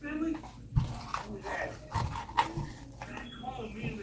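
Light clicks and knocks of a baking powder tub being picked up and handled over a mixing bowl, with a sharp click about a second in, under faint speech.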